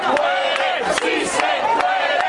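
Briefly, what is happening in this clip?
A large crowd of protesters shouting and chanting together, many voices at once.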